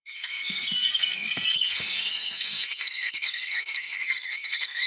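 A brood of common kestrel nestlings begging all at once while the female shares out prey: a shrill, wavering ruckus of many overlapping calls that starts abruptly about half a second in.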